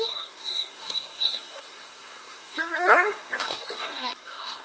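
Short whining vocal cries, the loudest about three seconds in with a wavering pitch, followed by a few shorter cries that fall in pitch. Thin high chirps come in the first second and a half.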